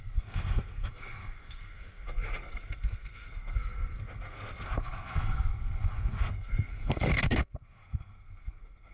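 Scuffs and knocks of taped hands and climbing shoes jamming in a sandstone crack, over an uneven low rumble on the body-worn camera's microphone. A loud rush of noise lasts about half a second, beginning about seven seconds in.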